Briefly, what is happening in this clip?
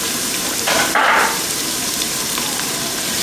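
Sliced onions sizzling in hot oil in a pressure cooker pot.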